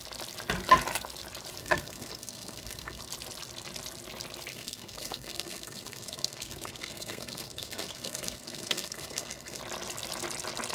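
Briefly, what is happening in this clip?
Water being poured into a pot of browned pork, carrot and onion: a steady splashing hiss.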